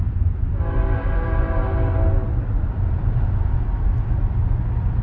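BNSF freight locomotive's air horn sounding one blast of about two seconds, several tones together, about half a second in, over a steady low rumble.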